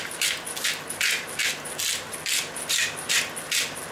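Hand-twisted pepper mill grinding black peppercorns: a steady run of short grinding strokes, about three a second.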